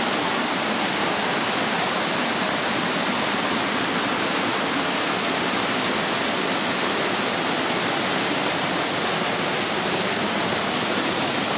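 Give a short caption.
Stream water spilling over rock ledges in small cascades, making a steady, even rush.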